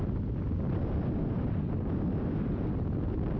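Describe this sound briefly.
Side-by-side UTV engine and drivetrain running steadily at speed over a sandy dirt track, mixed with heavy wind buffeting on the helmet-mounted microphone.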